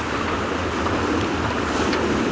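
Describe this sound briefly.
A scuttled boat's hull going under: water rushing and churning over it and trapped air surging up through the surface as it floods. It is a steady rushing wash that grows louder throughout.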